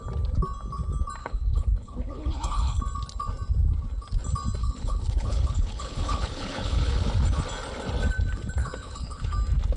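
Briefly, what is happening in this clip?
A goat herd crowding and drinking at water basins, with small bells on the animals clinking and ringing on and off throughout.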